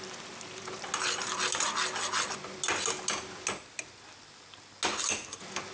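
Metal spoon stirring and scraping against a small enamel saucepan as chopped onion gently fries in melted butter, with a soft sizzle underneath. The scraping comes in short bursts, with a brief near-silent pause a little past the middle.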